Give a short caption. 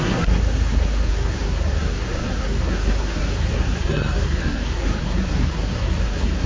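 A vehicle's engine running with a steady low hum.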